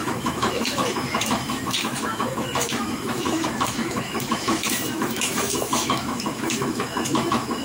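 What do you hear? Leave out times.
Two people eating egg biryani with their hands: faint chewing and lip smacks, with many small scattered mouth clicks and fingers working the rice on the plates, over a low steady hum.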